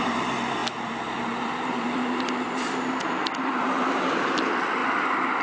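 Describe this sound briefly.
2010 Spartan Gladiator fire engine's diesel engine pulling away without a siren.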